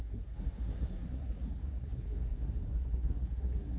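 Steady low rumble of a car driving slowly, its engine and tyre noise heard from inside the cabin.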